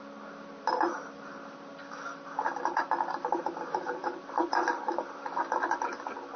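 Metal alligator clip and copper wire being handled at a glass jar: a few sharp clicks, about one, three and five seconds in, among lighter ticking rattles between them.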